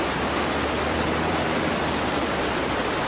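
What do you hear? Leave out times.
Heavy wind rushing over an outside-mounted camera on a ski-equipped Husky A-1C light aircraft in flight.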